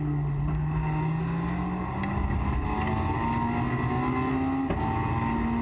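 Honda S2000 race car's four-cylinder engine heard from inside the cabin, pulling in third gear out of a corner, its pitch low at first and then rising steadily as it accelerates. A short click about five seconds in.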